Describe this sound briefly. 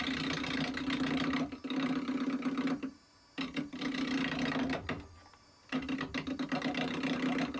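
Turning chisel cutting into a square, odd-shaped wooden blank spinning on a wood lathe at about 500 rpm, taking the corners off.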